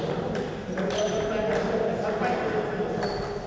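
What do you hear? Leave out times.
Table tennis ball clicking back and forth off the bats and table in rallies, with short gaps between points, against voices echoing in a large hall.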